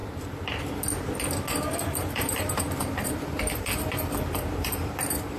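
Bangles on a wrist clinking lightly, an irregular scatter of small clicks, as a hand presses a ball of dough flat on a wooden chopping board.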